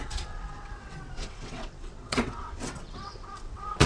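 Chickens clucking and calling, with a few sharp knocks, the loudest about four seconds in.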